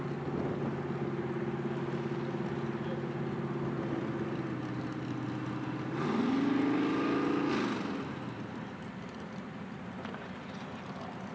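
Off-road buggy's engine running steadily at low speed, then revving up sharply about halfway through, holding the higher pitch for a couple of seconds and easing back off to a quieter run.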